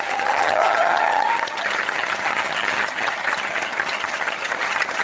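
Audience applauding steadily with dense clapping at the end of a speech. A few short cheers rise over it in the first couple of seconds.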